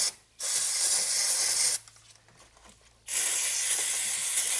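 Aerosol electrical contact cleaner hissing from the can in bursts, sprayed onto an oily engine wiring harness connector: a short burst ending just as it begins, then two longer bursts of about a second and a half each.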